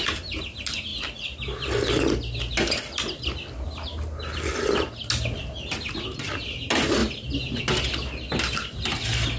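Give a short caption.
Eating sounds: a stainless steel spoon clinking and scraping on a metal tray, with chewing of boiled beef tendon, in scattered short clicks and knocks.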